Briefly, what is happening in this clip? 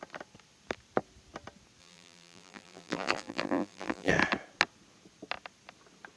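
Handling noise from a hand-held camera being carried and moved: rubbing, low thuds and many small clicks and knocks.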